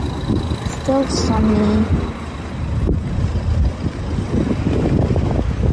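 Outdoor street ambience: a steady low rumble of road traffic, with one sharp click about three seconds in.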